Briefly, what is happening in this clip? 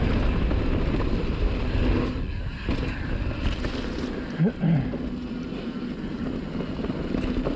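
Mountain bike riding a dirt singletrack: a steady rush of tyres over dirt and roots, wind noise, and frequent knocks and rattles from the bike over bumps.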